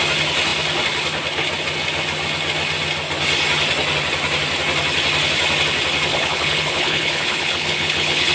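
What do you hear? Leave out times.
Large band sawmill running and cutting lengthwise through a wide, flat trembesi (rain tree) log: a steady, even machine hum.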